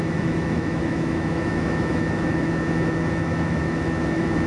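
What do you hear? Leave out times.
Airbus A321 cabin noise during the climb after takeoff, heard beside the wing-mounted jet engine: a steady, even drone of engine and airflow with a constant low hum and a thin higher whine.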